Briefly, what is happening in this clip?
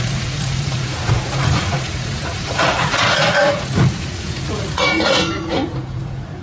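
Chopped okra frying in hot oil in a nonstick frying pan, with a steady sizzle. A spatula stirs and scrapes against the pan now and then.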